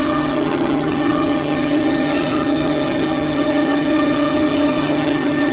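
CNC router spindle milling grooves into an MDF panel: a steady whine with several overtones over the even rush of the cut.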